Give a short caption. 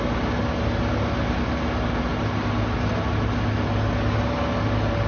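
Diesel engines of parked fire trucks running steadily.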